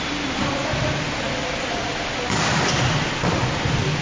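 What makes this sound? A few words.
volleyball game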